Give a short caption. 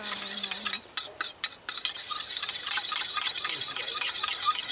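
A thin metal rod stirring and scraping around a stainless steel kidney dish, mixing a paste.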